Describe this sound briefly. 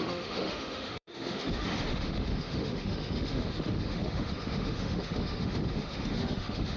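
Injection-moulding machinery running with a steady mechanical din.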